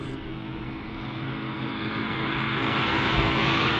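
Small single-engine propeller kit aircraft flying low past, its engine drone growing steadily louder as it approaches.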